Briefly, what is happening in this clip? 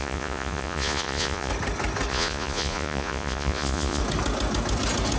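Eicher 242 tractor's two-cylinder air-cooled diesel engine running steadily as the tractor is driven on fully deflated tyres.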